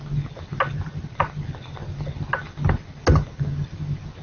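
Several sharp computer mouse clicks at uneven intervals, the one about three seconds in the loudest, over a faint low hum.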